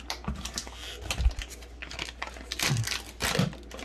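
Pokémon trading cards being handled and stacked on a playmat: irregular clicks, taps and short slides of card stock, louder in the second half.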